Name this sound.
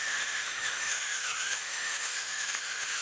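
pepper grinder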